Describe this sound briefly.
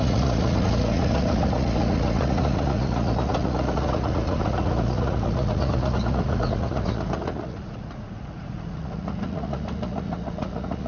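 Bergepanzer 3 Büffel armoured recovery vehicle's MTU V12 diesel running as it manoeuvres.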